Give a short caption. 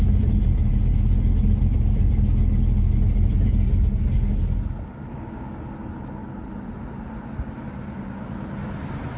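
1969 Ford Mustang Mach 1's V8 idling steadily with a low, even rumble.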